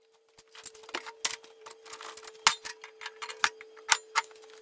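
Irregular metallic clicks and taps, with a few sharper knocks, as a metal workpiece is handled and reset in a cast-iron bench vise, over a faint steady hum.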